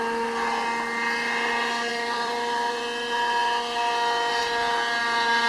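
Electric motor and propeller of a scratch-built foam RC plane whining steadily in flight, holding an even pitch.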